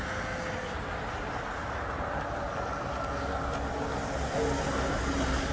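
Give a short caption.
Freight train cars rolling on the rails as the train moves away, a steady rumble with faint thin squealing tones from the wheels.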